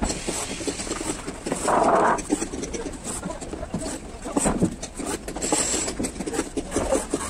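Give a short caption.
Soft scratching and small ticks of an embroidery needle and thread being pulled through cloth held in a plastic hoop.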